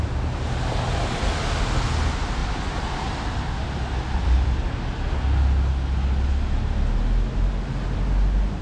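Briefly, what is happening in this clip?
City traffic on a rain-wet street.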